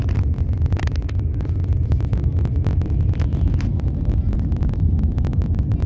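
Moving passenger train: a steady low rumble with many rapid rattles and clicks, and wind buffeting the microphone.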